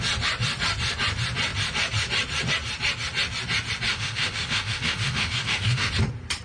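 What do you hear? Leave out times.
Fast, even scraping strokes on wood, with a tool working the instrument's wooden body.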